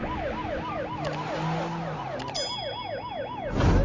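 Police siren in rapid yelp, a wail rising and falling about three times a second. A second, higher siren joins a little past halfway. Near the end a vehicle rushes past with a loud whoosh and the siren winds up again on a rising tone.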